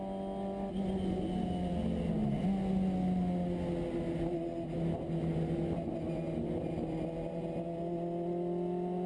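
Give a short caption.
Abarth 1000 TC's small four-cylinder race engine under hard load, heard from inside the cabin, climbing slowly in pitch as it pulls and dropping sharply at each gear change, several times.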